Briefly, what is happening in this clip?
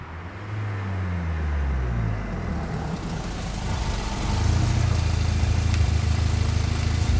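The 2006 VW Passat B6 2.0T, fitted with a catless 3-inch downpipe and a K&N drop-in filter, coming up close: its engine note falls as it slows.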